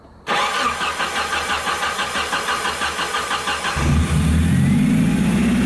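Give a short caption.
A few clicks.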